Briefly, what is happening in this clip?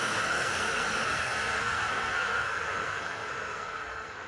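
Shinkansen bullet train passing at speed.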